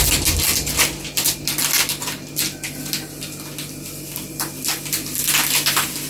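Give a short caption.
Dried, crumbled herbs rustling and pattering softly as they are shaken out of a small container into a large glass jar, with light clicks and scrapes of the container against the jar's neck.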